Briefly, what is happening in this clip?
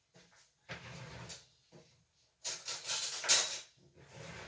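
A small glass jar set down on a granite countertop with a sharp knock.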